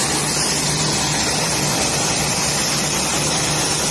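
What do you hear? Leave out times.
Aircraft pushback tug's engine running steadily at work, a constant low hum under an even rushing hiss.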